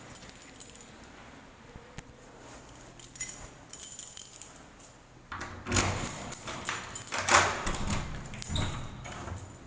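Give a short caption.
Keys jangling in short, scattered bursts.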